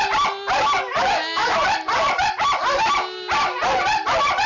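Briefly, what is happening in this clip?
Several dogs barking and howling together in a loud, unbroken chorus: rapid sharp barks all through, mixed with drawn-out howls.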